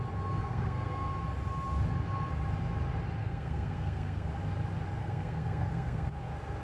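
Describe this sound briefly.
Deutz F4M2011 four-cylinder diesel of a TUG MA50 baggage tractor running as the tractor drives slowly, with a steady whine over the engine.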